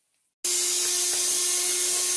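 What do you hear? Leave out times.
Paper rustling and scattered light clicks and knocks of plastic parts as a handheld car vacuum cleaner's parts and filter are handled.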